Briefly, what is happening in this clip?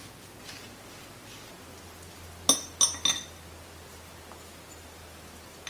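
Soft scraping ticks of a silicone spatula stirring buttered Oreo crumbs in a glass bowl.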